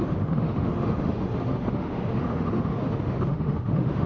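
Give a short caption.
Rigid inflatable boat running at speed over choppy water: wind buffeting the microphone covers the steady drone of the boat's engine.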